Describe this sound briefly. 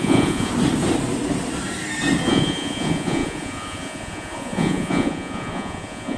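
Meitetsu 2200 series electric train moving past the platform, its wheels rumbling over the rail joints in repeating surges.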